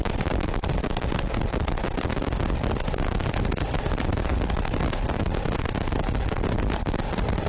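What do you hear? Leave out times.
Porsche 914's 2.0-litre air-cooled flat-four engine running steadily at highway cruising speed, mixed with wind and road noise through the open targa top.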